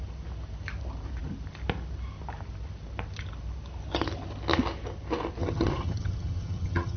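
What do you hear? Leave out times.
Close-mic'd chewing of noodles with soft wet mouth clicks.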